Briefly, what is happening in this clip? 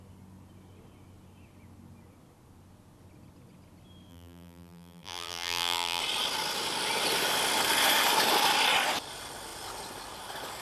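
Electric motors and drivetrains of RC rock crawlers whining, the pitch wavering with the throttle, as they climb.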